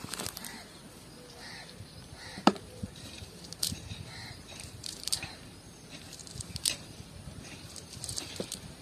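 Scattered rustles and clicks from a cast net being handled on grass, with one sharper click about two seconds in. Faint short chirps sound behind.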